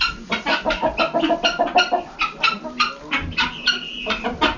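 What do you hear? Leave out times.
A flock of chickens clucking and calling, many short calls overlapping and repeating rapidly without a break.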